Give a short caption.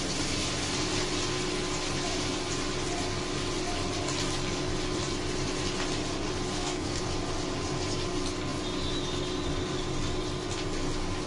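Potato snack balls deep-frying in hot oil in a kadhai, the oil sizzling and bubbling steadily.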